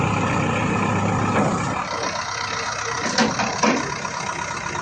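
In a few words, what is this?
backhoe loader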